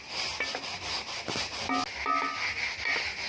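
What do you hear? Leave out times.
A wooden spoon stirring tomatoes in a metal cooking pot over a wood fire, with scattered clinks and knocks against the pot over a steady sizzle.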